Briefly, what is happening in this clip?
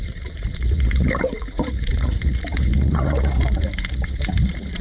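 Muffled underwater sound picked up by a camera held below the surface.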